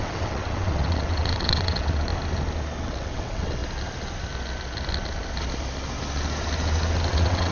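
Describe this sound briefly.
Motorcycle engine running while riding along a road, with heavy wind rush and road noise.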